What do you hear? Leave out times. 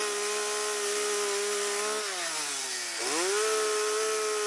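Small two-stroke gas chainsaw running at full throttle as it cuts through a pecan limb about six inches thick.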